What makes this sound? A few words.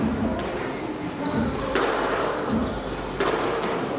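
squash ball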